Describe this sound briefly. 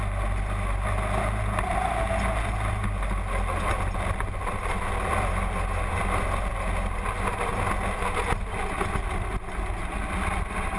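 Mini-dwarf race car's engine running at low speed, heard from inside the cockpit.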